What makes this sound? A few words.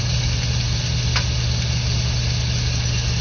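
frying steak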